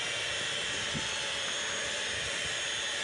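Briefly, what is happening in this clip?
SS-2000 electric standing-seam roof seaming machine running along the seam of a metal roof sheet. Its motor and drive give a steady whine made of several high tones that waver slightly in pitch.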